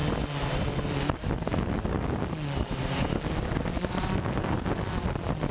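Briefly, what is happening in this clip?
Multirotor drone's electric motors and propellers whirring, the pitch sliding up and down again and again as the throttle changes while it descends.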